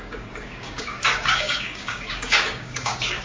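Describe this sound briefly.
Water running and splashing irregularly in a stainless-steel kitchen sink as a cat steps about in it.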